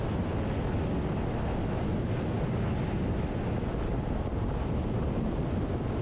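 Steady rush of wind buffeting the microphone over the churning wake and spray of a 24 ft bay boat running fast across open water.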